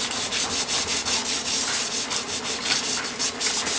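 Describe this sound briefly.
Gloved hand rubbing mink oil into a smooth leather loafer.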